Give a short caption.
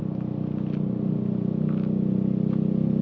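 A motorcycle engine running steadily and getting gradually louder as it approaches.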